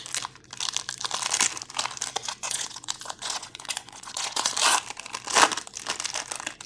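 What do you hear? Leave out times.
Sealed hockey card packs being torn open by hand, the wrappers crinkling and tearing in irregular bursts.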